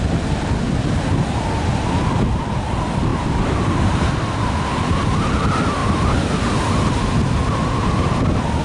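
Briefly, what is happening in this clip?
Stormy sea surf: waves breaking and washing up a sandy beach, with wind buffeting the microphone.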